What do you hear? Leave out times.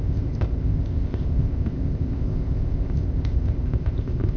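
Steady low rumble of road traffic on the move, with an empty car-carrier truck and motorcycles running close by.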